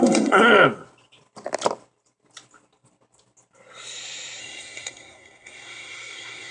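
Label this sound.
vape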